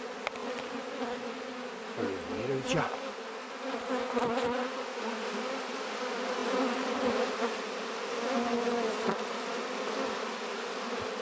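Honeybees clustered in a thick mass on the outside walls of a hive, buzzing in a steady, dense hum.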